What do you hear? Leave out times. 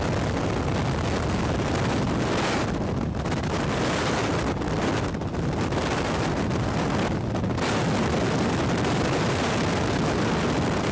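Loud, steady rush of wind blasting the microphone of a skydiver's camera at the open door of a jump aircraft and in freefall.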